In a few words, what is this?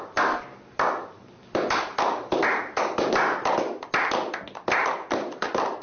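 hand clapping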